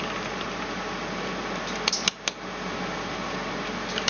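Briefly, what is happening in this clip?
Steady hum of a laser welding machine's cooling fan. Over it come irregular light metallic clinks and ticks as a thin sheet-metal model is handled.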